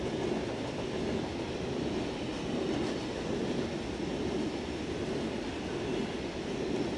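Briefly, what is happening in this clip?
Grain hopper wagons of a freight train rolling past, a steady rumble of steel wheels on the rails.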